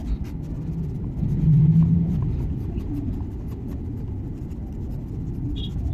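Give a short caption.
Graphite mechanical pencil scratching on paper in quick, faint sketching strokes.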